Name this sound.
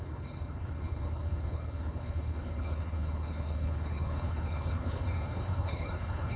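diesel locomotive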